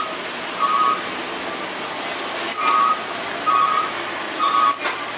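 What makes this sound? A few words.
whistle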